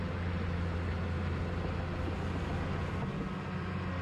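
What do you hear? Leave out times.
Caterpillar D4 bulldozer's diesel engine running steadily under load as the dozer pushes dirt and gravel to grade a soft road.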